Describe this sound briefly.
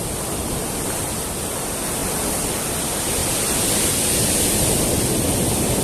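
Surf breaking on a sandy beach and washing around rocks.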